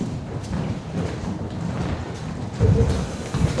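Footsteps and knocks of stools being moved and set down on a stage floor, scattered at first, with louder thuds and a short scrape near the end.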